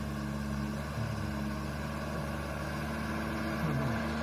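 Diesel engine of an old Mitsubishi light truck, laden with oil palm fruit bunches, running at a steady pull on a gravel road.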